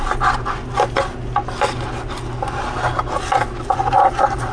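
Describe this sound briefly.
Chip brush scrubbing wet epoxy onto the inside of a fiber-reinforced plastic RC boat hull: irregular scratchy strokes and light clicks, over a steady low hum.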